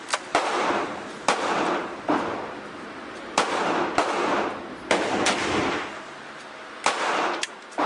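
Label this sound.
gunshots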